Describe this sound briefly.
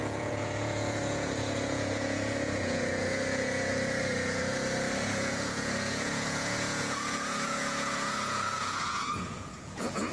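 Pulling pickup truck's engine running hard at full throttle as it drags a weight sled, with tire squeal on wet pavement.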